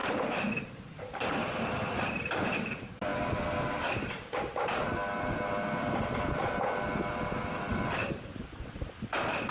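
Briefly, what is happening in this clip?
Circular saw blade cutting wood blocks.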